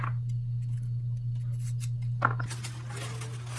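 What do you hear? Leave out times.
A clear plastic bag crinkling and rustling as it is handled.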